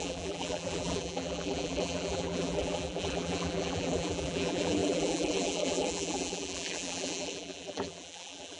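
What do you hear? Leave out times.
Snowboard sliding and carving over snow, a steady rushing scrape mixed with wind on the microphone.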